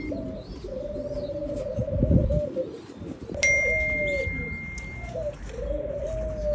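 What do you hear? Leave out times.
Pigeons cooing in low, wavering calls throughout.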